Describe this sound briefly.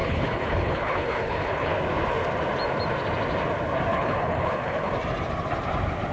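Distant Serbia Cargo class 661 diesel-electric locomotive hauling a freight train as it approaches: a steady engine drone from far off.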